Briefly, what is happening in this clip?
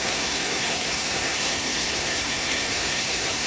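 Engine-driven portable sawmill running steadily, a constant engine drone with a hiss over it.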